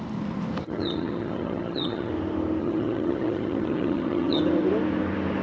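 A steady engine hum, with a few short, high, falling chirps from a bird about once a second or two.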